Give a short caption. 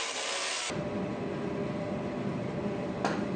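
An angle grinder cuts metal plate, its whine rising and falling with the load.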